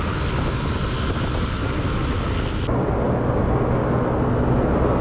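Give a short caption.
Yamaha Aerox scooter on the move: its engine runs steadily under wind and road noise.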